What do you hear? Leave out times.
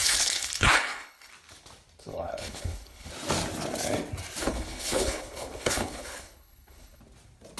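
A cardboard shipping box being cut open with a folding knife and unpacked: tape and cardboard tearing, paper packing crinkling and rustling, with scattered knocks.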